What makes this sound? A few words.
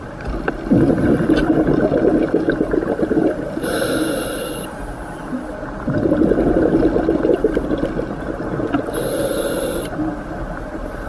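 scuba regulator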